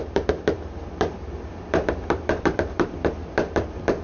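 Chalk tapping against a chalkboard while writing: an irregular run of short, sharp clicks, one per stroke, with a brief pause in the first half.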